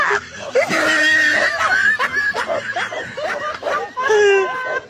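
People laughing hard, with voices and short cries mixed in.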